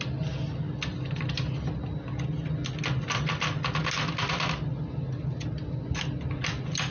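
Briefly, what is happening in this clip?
Small clicks and taps of tweezers and fingers handling parts inside an opened infusion pump.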